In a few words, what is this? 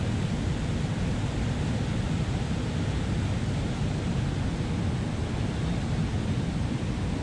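waterfall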